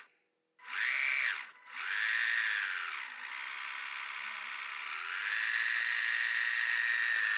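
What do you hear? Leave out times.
The electric motor and geared drivetrain of a 1/16 RC drift truck spin its wheels in the air under throttle. The whine comes in several bursts, its pitch rising in steps as the throttle is pushed further and falling away when it is released.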